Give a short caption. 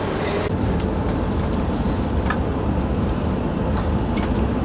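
Steady low rumble of a Shinkansen train heard from inside the passenger car as it pulls out of the station and runs on, with a few sharp clicks.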